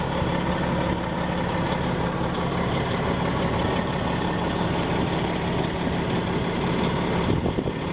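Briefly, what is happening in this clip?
Diesel engine of a 2007 Freightliner Columbia sleeper tractor idling steadily.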